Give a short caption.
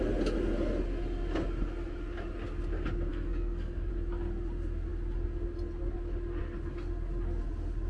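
Night-market ambience carried by a steady mechanical hum.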